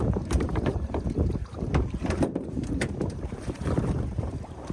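Wind buffeting the microphone aboard a small boat at sea, a dense low rumble broken by several sharp knocks and clicks.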